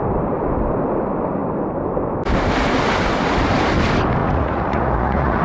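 Fast river current and whitewater rapids rushing around a packraft, with wind buffeting the microphone. About two and a half seconds in the rush turns brighter and hissier.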